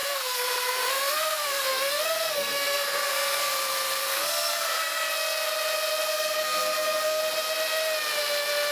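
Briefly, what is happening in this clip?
Brushless motors and propellers of an FPV quadcopter, heard from its own onboard camera: a steady high-pitched whine that bends up and down with the throttle.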